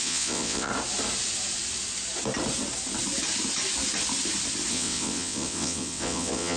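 Metal ladle scraping and stirring fresh egg noodles with shrimp and onion in a steel wok, over a steady sizzle of hot oil. The strokes come in quick irregular runs, the loudest about two seconds in.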